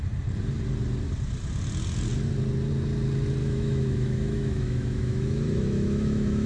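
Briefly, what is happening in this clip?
Quad bike (ATV) engines running: a steady low engine rumble close by, with a quad revving up and down, its pitch rising and falling, as it pushes through deep mud.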